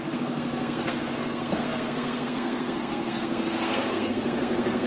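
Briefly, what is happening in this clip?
H.T.C. stationary engine powering a hydraulic wood splitter, running steadily.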